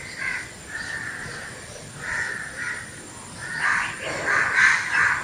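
Crows cawing: a few short separate caws, then a louder run of repeated caws in the second half.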